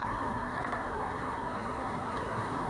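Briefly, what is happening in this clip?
City street traffic noise heard from a moving bicycle, steady throughout.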